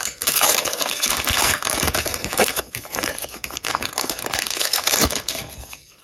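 Wrapper of a 2006-07 O-Pee-Chee hockey card pack being torn open by hand, a dense run of crinkling and tearing that dies away about a second before the end.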